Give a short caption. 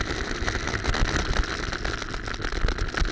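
Go-kart driving at speed, its motor running continuously, heard from a camera mounted on the kart with heavy rumble underneath.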